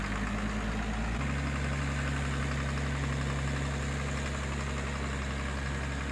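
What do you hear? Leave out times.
New Holland T7060 tractor's six-cylinder diesel engine running steadily as the tractor drives across a field pulling an implement.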